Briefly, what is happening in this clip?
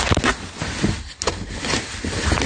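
Scattered light clicks, knocks and rubs of handling.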